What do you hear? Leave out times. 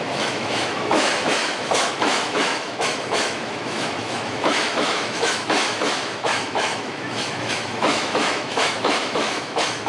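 Container flat wagons of a departing freight train rolling past, their wheels clacking over the rail joints in a steady, unbroken run of clicks as the train picks up speed.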